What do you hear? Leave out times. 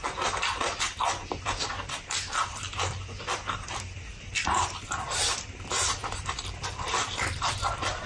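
Close-up eating sounds: chewing pork leg and crunchy raw vegetables, with irregular wet mouth clicks, smacks and crunches.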